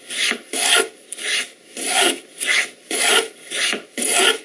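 Wooden grooving plane cutting a groove along the edge of a thin board, taking shavings in short back-and-forth strokes, about two a second, each a dry scrape of the blade through the wood.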